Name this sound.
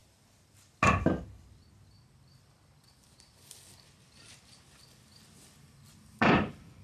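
knock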